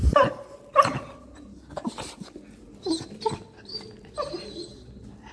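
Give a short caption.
A dog whining and giving short yips several times, reacting to a snake behind the glass of a terrarium.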